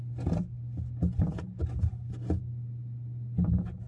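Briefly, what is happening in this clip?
Scratching, rustling and sharp knocks on a cardboard box as a cat paws at a string toy poking through a hole in it, over a steady low hum.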